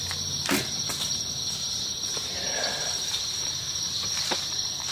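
Insects trilling steadily in a high, even drone. A sharp click about three-quarters of a second in is the loudest sound, and a fainter click comes near the end.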